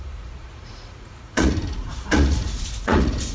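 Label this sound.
knocking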